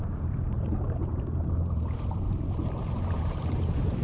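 Steady low rumble of a jet ski at idle, mixed with wind buffeting the microphone.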